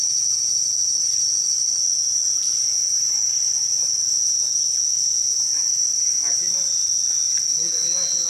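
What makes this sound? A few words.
insects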